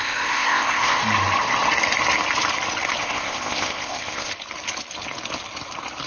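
Quail eggs sizzling and crackling in hot oil in a cast-iron skillet as they are poured in from a bowl: a steady hiss full of small pops.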